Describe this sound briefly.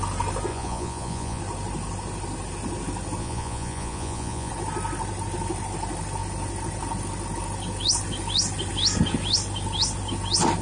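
Steady low hum of a JCB backhoe loader's diesel engine running.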